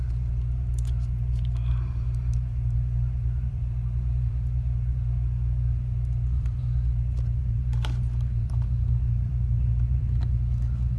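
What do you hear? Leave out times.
Steady low rumble of machinery from work going on outside, with a couple of faint clicks.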